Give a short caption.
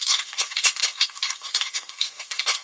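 Chef's knife chopping vegetables on a plastic cutting board: irregular knocks of the blade striking the board.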